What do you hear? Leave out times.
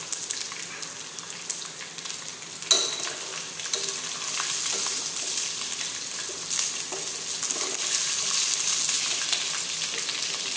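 Sliced onions and whole spices with bay leaves sizzling in hot oil in a pot, a steady frying hiss.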